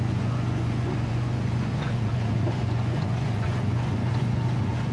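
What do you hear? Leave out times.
Autopia ride car's engine running steadily as the car drives along the guided track, a loud, even low drone picked up from a camera mounted on the car's hood.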